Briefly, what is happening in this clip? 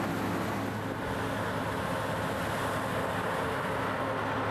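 Combine harvester with a stripper header running while it harvests standing grain: a steady machine hum with a wavering engine note.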